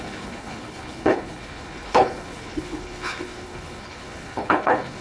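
Sharp knocks and clicks from handling a dial bore gauge and a clear acrylic engine cylinder while measuring the 48 mm bore. There is one knock about a second in and a louder one a second later, then a few light ticks and a quick double knock near the end.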